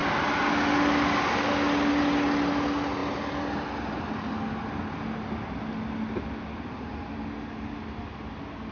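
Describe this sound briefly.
Two coupled Class 158 diesel multiple units pulling into the platform and slowing.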